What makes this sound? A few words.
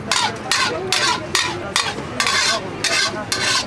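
ladle stirring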